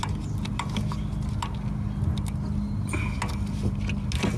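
Scissors snipping at an O2 sensor's wiring harness: a few short, sharp clicks and scrapes spaced irregularly, over a low steady hum.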